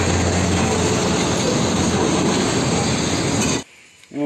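Heavy tanker truck driving by: low diesel engine hum under loud road and tyre noise, which cuts off abruptly just under four seconds in.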